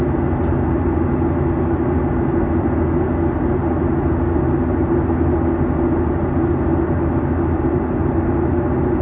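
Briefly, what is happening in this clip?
Boeing 737-800 cabin noise in flight, heard from a window seat beside the CFM56-7B turbofan engine: a steady, loud mix of engine hum and airflow rush. Several low steady tones and a faint high whine run through it without change.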